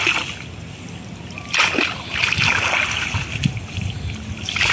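Cast net being dipped into canal water and drawn back out, with splashing and water running off the mesh, and two sharp splashes close together about two seconds in.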